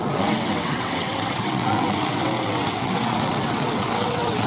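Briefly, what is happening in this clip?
Several demolition derby pickup trucks' engines running together, revving up and down over and over in short rising-and-falling surges as the trucks push into one another.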